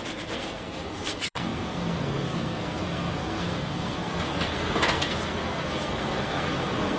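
Rusty steel chassis rail scrubbed by hand with an abrasive scrubber: quick, rapid rasping strokes for about two seconds. It then gives way to a steady low mechanical hum.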